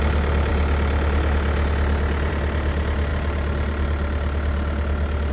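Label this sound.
diesel engine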